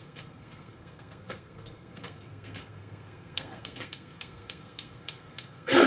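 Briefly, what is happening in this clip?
Kitchen knife chopping frozen roast pork on a wooden cutting board.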